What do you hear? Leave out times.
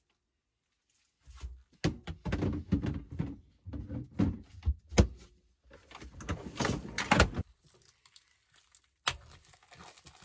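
Irregular clunks, knocks and rustling of food-prep handling in a small van interior: a propane camp stove being set up on a wooden counter, a slide-out drawer unit being worked, and a plastic-wrapped tray of raw chicken being handled.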